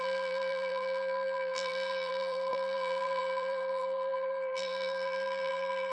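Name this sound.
bell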